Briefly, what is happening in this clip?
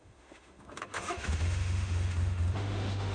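Polaris Ranger 6x6 side-by-side: a few clicks and knocks.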